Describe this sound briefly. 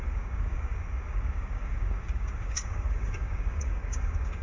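Boeing 737 flight-deck noise on the ground: a steady low rumble with a hiss over it, the jet at low power.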